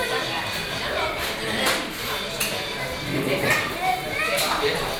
中華人民共和國上海黃浦區 - In the restaurant
from Laoximen Station to South Xizang Road Station, Binaural recordings, Zoom H6+ Soundman OKM II